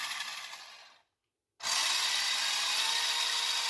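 Toy-grade RC car's new sprint motor and gearbox spinning the wheels off the ground under throttle from a proportional controller, on a three-cell li-ion pack. Two runs: the first dies away about a second in, then after a short pause a longer, steady run starts about two seconds in.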